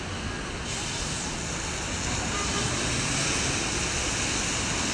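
Steady hiss of slow city traffic on a wet, slushy street, engines running and tyres on wet pavement, growing brighter about a second in.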